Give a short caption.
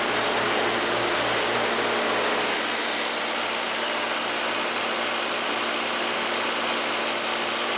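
Katolight diesel generator set's John Deere four-cylinder diesel engine running steadily at constant governed speed, heard with the enclosure doors open.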